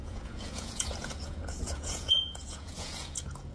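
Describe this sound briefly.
Close-up chewing and mouth sounds of eating.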